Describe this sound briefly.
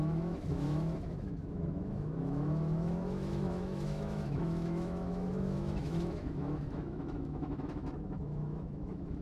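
Turbocharged Subaru EJ22 flat-four engine of a rally car, heard from inside the cabin, revving up and falling back again and again as the car accelerates, shifts and lifts.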